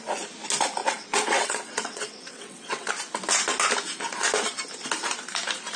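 Handling noise: light clicks, taps and rustling as wires are pushed through a hole in a switch board and the board is lifted off its wooden box, with sharper knocks about one and a half, three and a half and four and a half seconds in.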